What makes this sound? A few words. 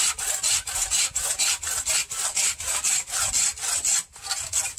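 handsaw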